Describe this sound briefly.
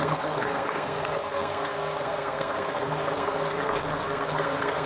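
Thick tamarind fish curry gravy bubbling at a boil in a metal kadai: a steady bubbling with scattered small pops.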